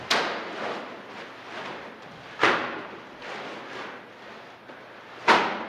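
Heavy plastic trash bags full of clay slammed onto a hard floor three times, each hit a sharp thud with a short echo, with plastic rustling between the hits.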